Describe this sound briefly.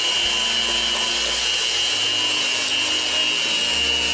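Electric hand mixer running steadily with its beaters whisking cake batter in a stainless steel bowl, a constant motor whine over a rushing hiss.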